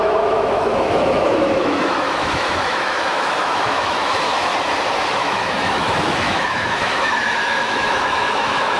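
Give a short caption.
Locomotive-hauled express train of passenger coaches rolling past at speed: wheels running over the rails with a steady loud rush.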